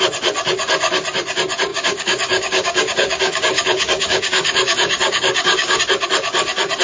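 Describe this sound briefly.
Hand scraper with a carbide blade scraping the cast-iron toolpost seat of a lathe topslide in quick, repeated strokes: scraping in the seat for contact and alignment.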